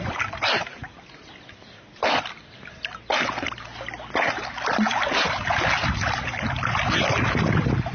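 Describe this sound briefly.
Water splashing and trickling as an American Staffordshire terrier puppy plays in it, with irregular sharp splashes over a steady wash.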